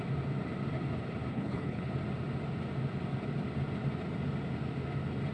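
Steady engine drone and road noise inside the cabin of a car driving in traffic.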